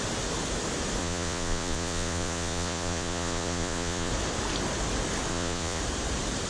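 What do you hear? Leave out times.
Mountain river rapids rushing steadily, heard from right at the water's surface.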